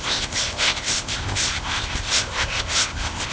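Gloved hand rubbing on the steel as it spins a threaded end piece off the pulley shaft of a Colchester Master lathe: a quick run of short, faint rubbing strokes, several a second.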